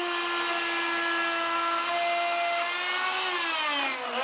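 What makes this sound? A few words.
router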